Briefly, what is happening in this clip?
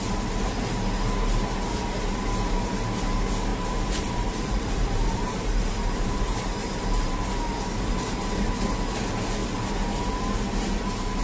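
Bakery dough-dividing machine running steadily: a continuous low mechanical hum with a steady high whine over it and a few sharp clicks.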